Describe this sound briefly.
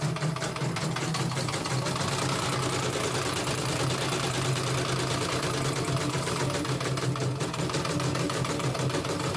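CNY portable embroidery machine stitching steadily at working speed: a fast, even clatter of needle strokes over a steady motor hum, on a test run after cleaning and servicing.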